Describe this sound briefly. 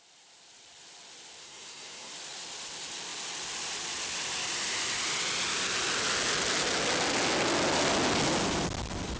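Twin JetCat turbine jet engines of a quarter-scale radio-controlled Convair F2Y Sea Dart running at high power as the model skims the water on its hydro-skis, their roar and faint gliding whine mixed with the rush of spray.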